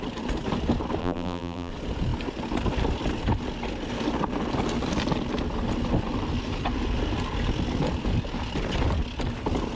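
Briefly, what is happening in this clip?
Mountain bike riding fast down a dirt trail: tyres rolling and crunching over dirt and stones with a constant low rumble, and frequent knocks and rattles from the bike over bumps.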